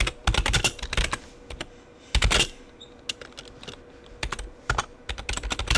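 Typing on a computer keyboard: quick runs of key clicks with short pauses, and one louder, longer keystroke about halfway through.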